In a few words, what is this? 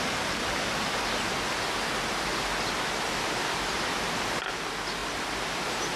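river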